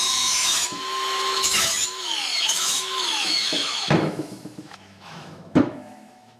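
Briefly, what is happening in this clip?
Cordless angle grinder running against the cut edge of a steel channel, deburring it. Its whine sags each time it bites.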